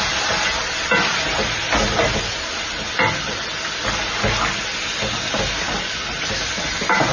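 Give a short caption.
Cow foot and cowhead meat frying in a metal pot, a steady sizzle, while a wooden spoon stirs it, with scattered knocks and scrapes of the spoon against the pot.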